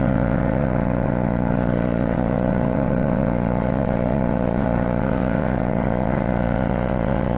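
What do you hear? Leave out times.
Kawasaki FC540V single-cylinder engine of a John Deere 180 lawn tractor running steadily.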